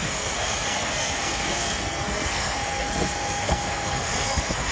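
Steady jet aircraft noise on an airport ramp, with a faint steady whine that comes in about a second in.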